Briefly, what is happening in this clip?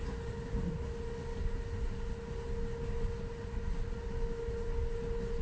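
ÖBB class 4020 electric multiple unit heard from inside the passenger car: a steady rumble of wheels on track under a steady whine.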